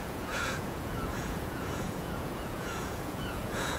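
Harsh bird caws repeated every half second to a second, with faint thin chirps between them, over a low steady rush.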